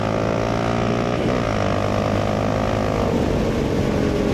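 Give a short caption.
Yamaha Raptor 700R ATV's single-cylinder four-stroke engine running under load at road speed, its pitch rising and falling with the throttle, with a few drops in pitch along the way.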